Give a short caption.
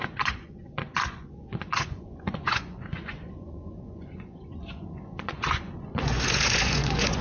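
Slime squeezed and kneaded by hand.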